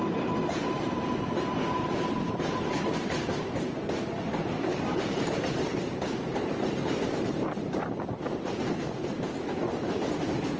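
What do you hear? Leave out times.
R188 7 subway trains running through the station, their wheels clattering on the rails.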